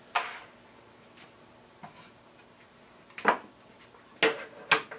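Wooden boards and a clamping tool being lifted off and set down on a workbench top: several separate knocks and clatters of wood and metal with short pauses between, closer together near the end.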